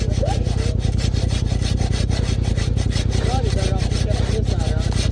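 Hand pruning saw cutting through a downed tree trunk in quick, even back-and-forth strokes, the teeth rasping through the wood. A steady low rumble runs underneath.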